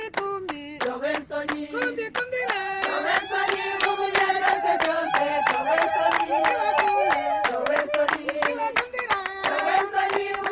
Simatelele, Binga, Zimbabwe - Let's work and stand on our own feet...
The women of Zubo's Simatelele Women's Forum are singing and dancing after a forum meting... they encourage each other and other women to stand on their own feed, economically; not just expecting their husbands to care for them...
Zubo Trust is a women’s organization bringing women together for self-empowerment.